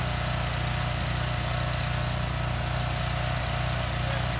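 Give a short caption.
Heavy container-delivery truck's diesel engine running steadily, with a steady high whine over its low drone.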